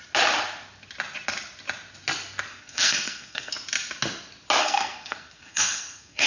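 Pliers gripping and twisting aluminum electrolytic capacitors off a circuit board: a run of about a dozen sharp clicks and snaps, unevenly spaced.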